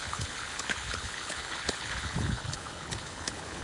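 Stone pestle pounding chillies in a stone mortar: repeated dull thuds with scattered sharp ticks.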